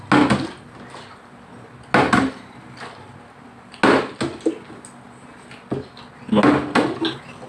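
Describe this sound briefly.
A partly filled plastic water bottle being flipped again and again and landing on a glass-topped table.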